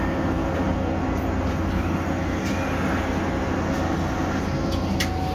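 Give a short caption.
Cabin of a VMZ-5298.01 Avangard trolleybus under way: the steady hum and whine of its electric drive over road rumble.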